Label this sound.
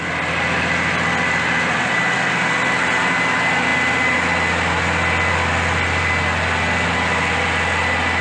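tractor engine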